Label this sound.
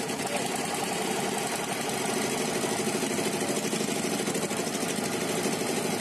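engine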